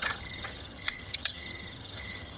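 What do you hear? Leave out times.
Night insects chirp in a steady, pulsing rhythm throughout.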